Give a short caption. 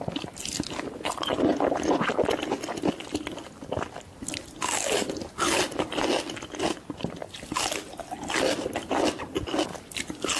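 Close-miked crunching bites and chewing of mushrooms and cucumber, a rapid irregular run of crisp crackles that goes on throughout.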